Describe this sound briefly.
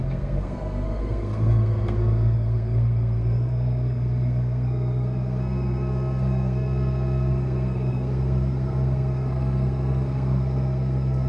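Tractor diesel engine (Kubota MZ655-type, sold as NH-T2500MZ) running steadily under load while pulling a six-tine stubble cultivator through soil.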